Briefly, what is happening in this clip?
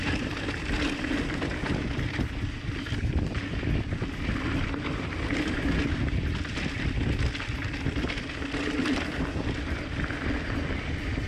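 Mountain bike descending a dirt singletrack at speed: wind rushing over the chest-mounted GoPro's microphone, tyres rolling on dirt, and the bike rattling over bumps, with a steady hum underneath.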